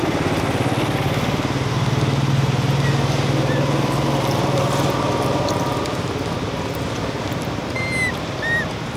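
A low, steady engine hum that swells and then fades over several seconds, like a vehicle passing by. Two short high chirps come near the end.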